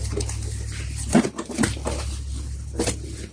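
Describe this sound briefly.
A strapped cardboard box being handled, lifted and turned over: scattered taps, scuffs and rustles of cardboard and plastic strapping, over a low steady hum.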